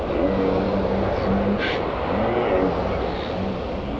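Outdoor street noise with a steady low rumble of passing car traffic, and a man's voice talking indistinctly in short stretches over it.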